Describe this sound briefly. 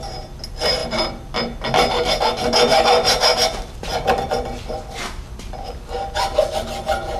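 Hand file scraping along the cut edge of steel square tubing to deburr it, in several runs of quick strokes, the tube ringing under the file.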